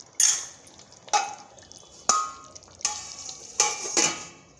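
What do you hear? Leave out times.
Steel spoon and stainless-steel pot clinking as thick tomato chutney is stirred and the pot's steel lid is handled: a handful of sharp metal knocks between quiet stretches, some ringing briefly.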